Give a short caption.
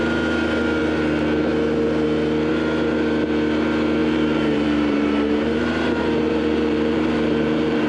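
Tractor engine running at a steady speed, powering a rear-mounted log winch.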